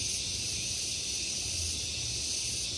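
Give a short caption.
Steady, high-pitched chorus of insects with a fine rapid pulsing, over a low rumble.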